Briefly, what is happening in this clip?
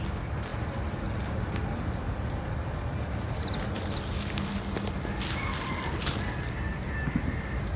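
Rural outdoor ambience with a steady low rumble and scattered small clicks and rustles.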